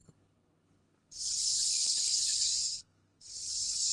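A snake hissing: two long hisses, each lasting a second and a half or more, with a short break between them.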